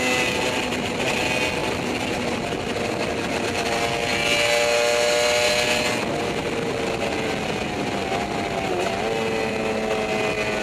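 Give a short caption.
Yamaha 750 two-stroke racing motorcycle engine heard on board at speed, its pitch climbing through each gear and dropping back at the shifts, easing off for corners and pulling hard again. Wind rush runs under it.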